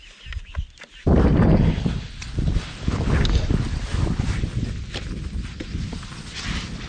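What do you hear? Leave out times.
Gusts of wind rumbling on the microphone, with footsteps on grass and scattered clicks and knocks of handling as a small tripod and camera are set up.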